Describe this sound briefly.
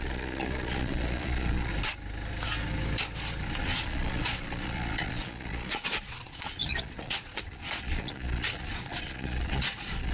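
Steel shovel blade digging and scraping into gravelly sand beside a trailer wheel sunk in sand, many sharp scrapes and clicks, over the low steady running of a tractor's diesel engine.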